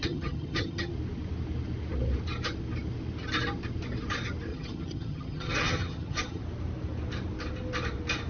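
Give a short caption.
Pet American crows and a magpie making scattered short clicks and ticks, some in quick clusters.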